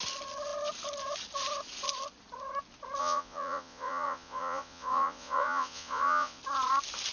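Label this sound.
chicken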